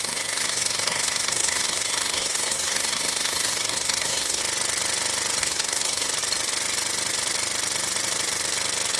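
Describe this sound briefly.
Miniature five-cylinder radial engine model running steadily, its wooden propeller spinning.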